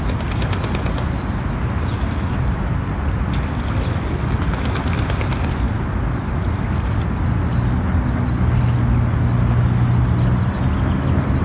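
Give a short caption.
Steady low rumble of distant traffic, with small birds chirping now and then.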